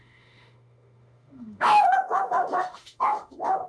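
A dog barking: a quick run of about eight sharp barks, about four a second, starting a little under two seconds in, over a faint steady hum.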